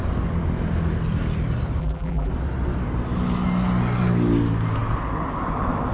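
A motor vehicle's engine running nearby: a steady low rumble, with the engine note swelling about three and a half to four and a half seconds in.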